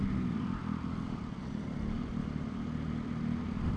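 Triumph Street Triple 675's inline three-cylinder engine running steadily at low revs as the bike rolls at walking pace.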